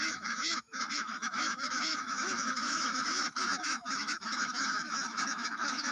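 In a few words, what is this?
duck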